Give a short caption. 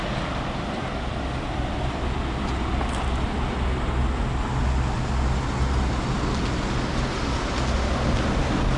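An engine idling steadily, a low even hum.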